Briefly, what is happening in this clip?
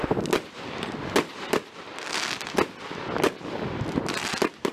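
Fireworks display.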